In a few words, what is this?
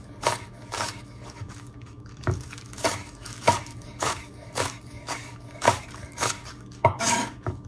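knife chopping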